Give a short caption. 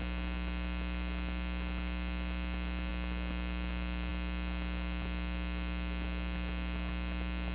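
Steady electrical mains hum, a buzz with many evenly spaced overtones reaching high up.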